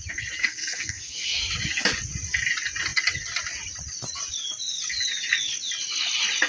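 Steady outdoor chorus of crickets or other insects. A bird joins in the second half, repeating a short falling chirp about three times a second. Low knocks and rumble come from the camera being jostled as it moves.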